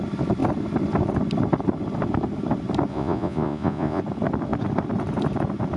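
Wind rushing over the microphone, with many quick, irregular splashes and crackles of small waves lapping.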